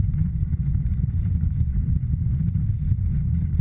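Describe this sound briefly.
Piper PA-28-161 Warrior III's 160 hp Lycoming O-320 four-cylinder engine running steadily at low power while the plane taxis, heard from inside the cockpit.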